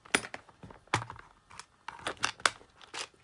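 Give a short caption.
Hand handling noise: a thin remote-control cable and small parts are moved about on a work mat, giving a run of irregular clicks, taps and rustles.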